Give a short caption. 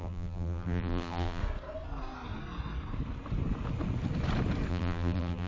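Mountain bike descending a rocky dirt trail: wind rushing over the camera microphone, with tyres crunching over loose rock and the bike rattling in many short clicks.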